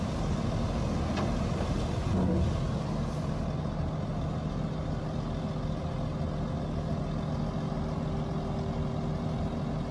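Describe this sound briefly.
Heavy diesel engines of dump trucks and a bulldozer running at an earthmoving site, their pitch shifting as they move.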